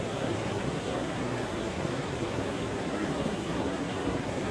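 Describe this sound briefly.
Waterfall white water rushing over granite ledges in a steady, dense rush. Its level jumps abruptly up or down several times as the recording cuts between spots along the falls.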